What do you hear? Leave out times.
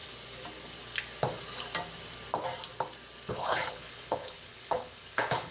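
Sliced onions sizzling in hot oil in a nonstick wok, with a steady hiss. A wooden spoon scrapes and taps against the pan as the lightly golden onions are lifted out.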